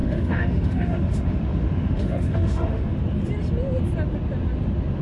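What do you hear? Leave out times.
Steady road and engine noise of a moving car, heard from inside the cabin, with faint conversation over it.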